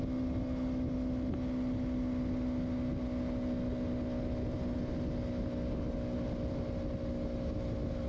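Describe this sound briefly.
KTM Duke 200's single-cylinder engine running at a steady cruise.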